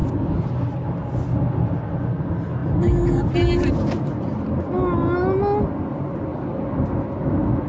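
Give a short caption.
Steady road and engine noise inside a moving car's cabin.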